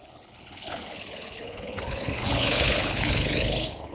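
Go-kart's small engine running on a paved road, getting louder over the first few seconds and dropping away shortly before the end.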